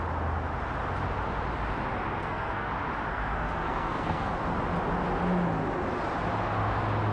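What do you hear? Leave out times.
A Kia Cerato being driven on a busy road: continuous road and traffic noise.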